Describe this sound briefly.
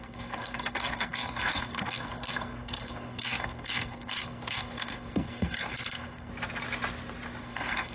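Small 3/16-inch socket ratchet clicking in several short runs of rapid clicks, with pauses between, as it backs out small circuit-board screws.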